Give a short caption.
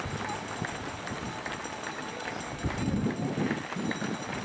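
Footsteps of a large field of marathon runners on an asphalt road, a dense patter of many feet over street noise.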